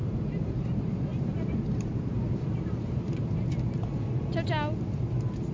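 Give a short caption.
Steady low rumble of airliner cabin noise in flight.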